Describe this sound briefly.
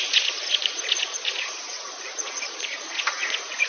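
Outdoor ambience of several birds singing and calling in varied chirps and trills.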